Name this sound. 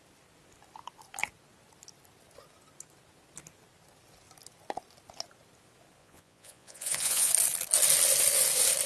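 crunchy slime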